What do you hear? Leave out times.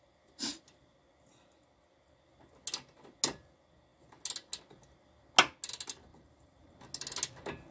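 Ratcheting wrench clicking in short, irregular runs as the nut on a sway bar end link is tightened.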